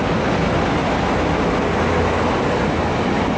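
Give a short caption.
Six-car set of GE Silverliner IV electric multiple-unit cars pulling away from the station, wheels running on the rails.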